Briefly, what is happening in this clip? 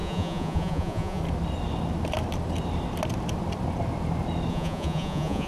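Blue jay pecking at sunflower seed in a wooden log feeder close to the microphone: four sharp taps of the beak on seed and wood.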